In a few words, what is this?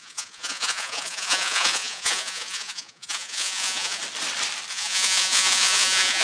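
tissue paper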